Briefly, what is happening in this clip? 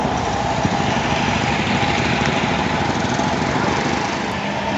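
Roadside traffic noise: vehicle engines running steadily.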